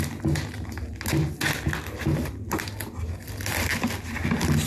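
Plastic wrap around a packaged raw chicken crinkling in irregular bursts as it is cut open with scissors and peeled off the foam tray.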